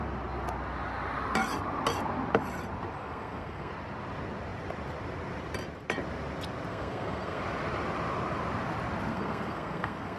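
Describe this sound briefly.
A cleaver scrapes and taps chopped bacon off into a plastic tub of guacamole.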